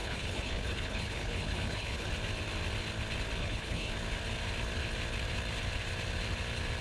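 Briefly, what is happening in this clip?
Racing kart engine running hard.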